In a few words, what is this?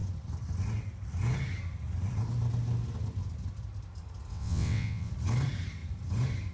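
V8 exhaust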